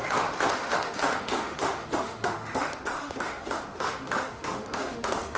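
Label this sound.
clapping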